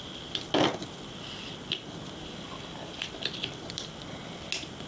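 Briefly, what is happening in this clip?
A scattering of small sharp clicks and taps of fingernails and fingertips on paper as a sticker is picked at and pressed down on a planner page.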